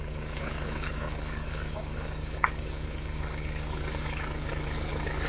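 Distant helicopter in flight: a steady low rotor drone with a fast, even pulsing beat.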